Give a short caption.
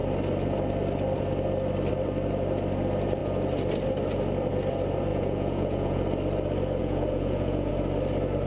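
International tractor engine running steadily under load, driving a PTO rotary tiller that churns soil.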